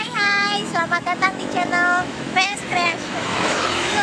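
A young woman speaking in a bright, lively voice, with road traffic noise behind her that swells briefly near the end as a vehicle passes.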